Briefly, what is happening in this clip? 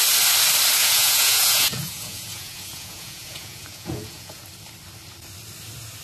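Water poured into ground moong dal roasted in hot ghee in a kadhai hisses and sizzles loudly, throwing up steam.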